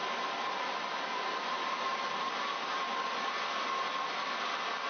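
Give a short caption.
Handheld propane torch burning with a steady, loud hiss and a thin steady whistling tone running through it, its flame heating a steel chisel so it can be bent.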